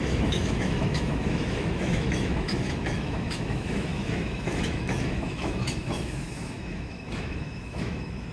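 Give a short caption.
New York City Subway 4 train (R142 cars) on the elevated Jerome Avenue line.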